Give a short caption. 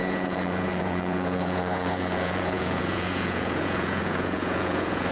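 Bell 525 Relentless helicopter running on the ground with its rotors turning: a steady rotor beat under a high turbine whine held on one pitch.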